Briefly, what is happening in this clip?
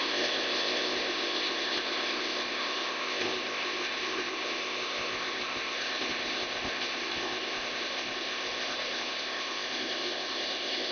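V115 portable AM radio giving out steady static hiss with an interference buzz on empty frequencies at the top of the AM band, with no station coming through.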